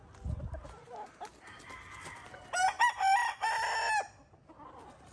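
Gamecock rooster crowing once, a broken multi-part crow of about a second and a half that starts about two and a half seconds in. Softer clucking from the hens comes before it.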